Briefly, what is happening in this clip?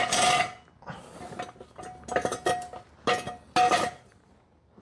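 Floor jack being pumped to lift a car: a run of irregular metallic clanks from the jack and its handle, several of them ringing on the same note.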